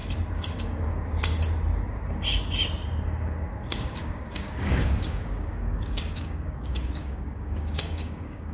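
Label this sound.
scissors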